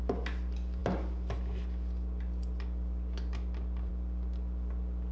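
A steel hemostat being clamped onto a doll's restringing elastic at the ferrule: sharp metal clicks, two louder ones about half a second and a little over half a second in, then lighter ticks as it is handled and locked. A steady low hum runs underneath.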